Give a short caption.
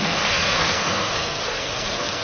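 Potato and cauliflower pieces sizzling in hot oil in an aluminium pressure cooker as they are stirred with a wooden spoon.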